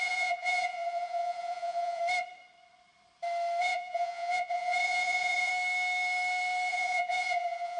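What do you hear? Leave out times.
A single-note steam whistle blown on live steam from a Shay locomotive. It sounds in a string of long and short blasts of one steady, fairly high note, each starting and stopping with a slight slide in pitch.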